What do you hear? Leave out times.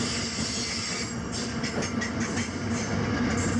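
A freight train of grain hopper wagons rolling past.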